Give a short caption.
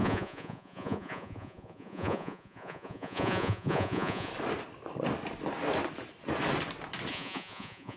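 A beagle biting, shaking and tearing a blow-up plastic alien: thin inflatable plastic crinkling and rustling.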